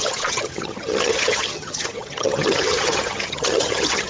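Double-bladed kayak paddle strokes in calm water: the blades dip and pull with repeated splashes, and water trickles and drips off the raised blade.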